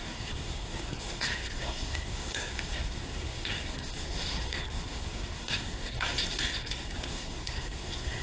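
Pickleball paddles striking a hard plastic pickleball in a doubles rally: sharp pops about once a second, with a quicker run of three hits a little past halfway.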